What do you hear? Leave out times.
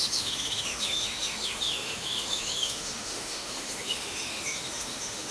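Steady rain with birds chirping and trilling over it in repeated bouts.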